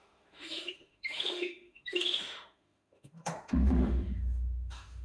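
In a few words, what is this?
drinking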